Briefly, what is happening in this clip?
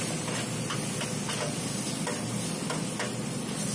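Meat and noodles sizzling in a wide flat steel pan over a gas burner, with a metal spatula scraping and clinking against the pan.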